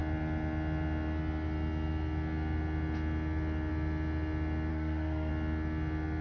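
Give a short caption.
Airbus A319's CFM56 turbofan engine at climb power, heard from inside the cabin beside the engine. It makes a loud, steady drone carrying the engine's buzzsaw, many steady pitched tones stacked together over a deep hum.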